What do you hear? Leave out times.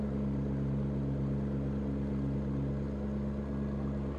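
McLaren P1's twin-turbo V8 engine idling steadily.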